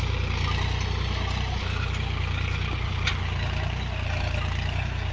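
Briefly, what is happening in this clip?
Mahindra Yuvo Tech+ 415 DI tractor's diesel engine running steadily under load as it pulls a nine-tine cultivator through dry soil.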